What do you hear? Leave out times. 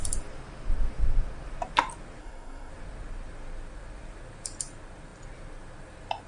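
Computer mouse clicking: scattered short clicks, many in quick press-and-release pairs.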